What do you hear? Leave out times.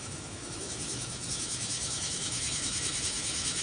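Graphite pencil shading on drawing paper: a faint, fast scratching of short, even strokes.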